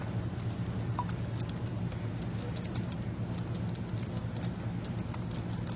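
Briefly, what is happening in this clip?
Typing on a Dell laptop keyboard.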